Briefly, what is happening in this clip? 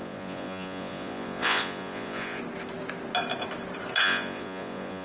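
Four sharp knocks and clinks of a ceramic bowl and snacks handled on a granite countertop.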